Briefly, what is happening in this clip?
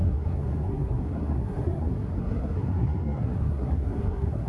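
Steady low road and engine rumble inside a car's cabin while cruising on a dual carriageway, unchanging throughout.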